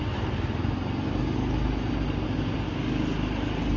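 Small motorbike engine running steadily under way, with road and wind noise.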